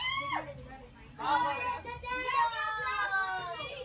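A group of women whooping and squealing in high, drawn-out calls, several voices at once, with a short whoop at the start and longer calls sliding down in pitch from about one and a half seconds in.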